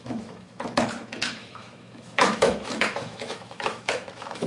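Clear plastic blister packaging crinkling and crackling in irregular bursts as it is prised and peeled off its cardboard backing by hand.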